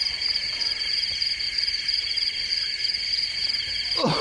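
Night-time cricket chorus, a steady high-pitched chirring, with two loud hoots about four seconds in.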